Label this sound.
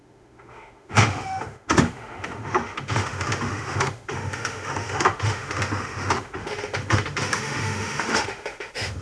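printer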